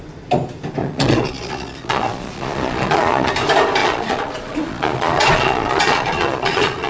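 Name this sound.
lift door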